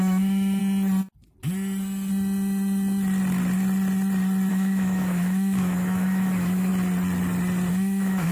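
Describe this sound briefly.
Small electric motor spinning a disc on its shaft with a steady hum. Its pitch dips briefly several times, with scraping, as a tool is pressed against the shaft and disc.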